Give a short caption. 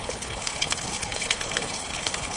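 Underwater reef ambience: a steady fine crackling of tiny clicks, with a few short low gurgles.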